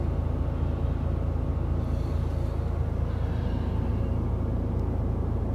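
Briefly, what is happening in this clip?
The truck's PACCAR straight-six diesel engine idling, heard from inside the cab as a steady low rumble.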